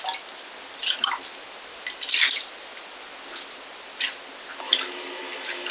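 Light, irregular drips and small splashes of water in a bathtub as a fishing spoon lure is pulled through it. A faint steady hum comes in about four and a half seconds in.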